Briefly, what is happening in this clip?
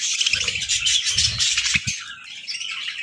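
A flock of budgerigars chattering and chirping, many birds at once, without a break. Irregular low bumps are mixed in.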